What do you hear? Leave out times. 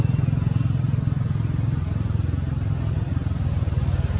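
A motor vehicle's engine running close by and passing.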